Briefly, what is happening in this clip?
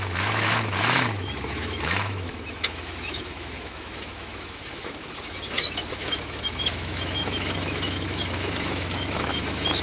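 Rock racing buggy's engine running, heard from inside its open cockpit while driving over rough desert terrain, with the chassis rattling and knocking.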